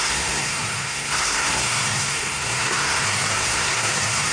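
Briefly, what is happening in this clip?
Tractor engine sound, chugging and revving, with the same short pattern repeating over and over like a loop.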